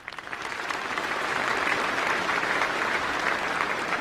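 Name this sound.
applause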